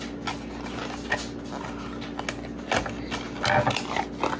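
Small plastic toy packaging handled on a wooden table: scattered soft clicks and rustles, a sharp knock about three seconds in, and a louder rustle just after it.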